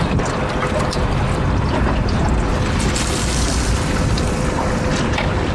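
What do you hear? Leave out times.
Wind buffeting the microphone on an open boat, with a faint steady hum underneath.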